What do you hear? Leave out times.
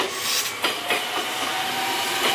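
Semboku Rapid Railway 5000 series electric train accelerating away from a station and passing close by: its VVVF inverter whine climbs in pitch in several tones at once, with the wheels clicking over rail joints. The sound fades as the last cars go by.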